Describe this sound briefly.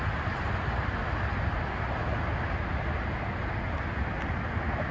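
Steady outdoor traffic noise, a continuous low rumble and hiss.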